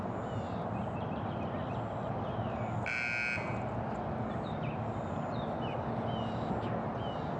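An arena start buzzer sounds once for about half a second, about two and a half seconds in: the signal for the rider to begin the show-jumping round. Behind it, a steady outdoor background with faint chirps.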